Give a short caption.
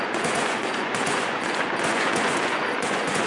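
Fireworks barrage.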